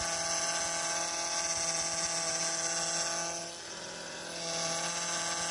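Failing power steering pump on a 2005 Honda Odyssey, spinning with the engine running and giving off a big, steady moaning whine made of many tones. The owner takes it for a worn-out pump, since the fluid level is fine and there is no leak. The whine drops in level for about a second midway.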